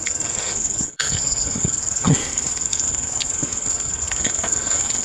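Crickets trilling steadily against the dark, with soft taps and handling sounds as curry is tipped from a bowl and mixed into rice by hand on a steel plate; one sharper knock comes about two seconds in.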